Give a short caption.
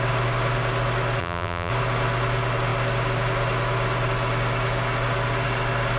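Enco metal lathe running steadily at about 578 RPM with a steady low hum, while the tool turns down the shank of a drill bit held in a 5C collet.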